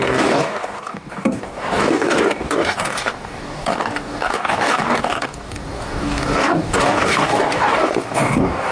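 People talking in the background, broken by a few sharp clicks and knocks; the front door of a Renault Duster is unlatched and swung open in the last few seconds.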